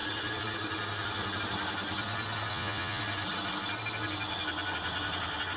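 Angle grinder running steadily, its abrasive disc grinding against the steel of a rusty axe head to clean the rust off.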